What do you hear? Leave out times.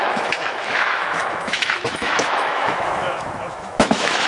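Scattered gunshots on an outdoor shooting range: a few loud sharp reports and many fainter ones at irregular intervals, over steady background noise.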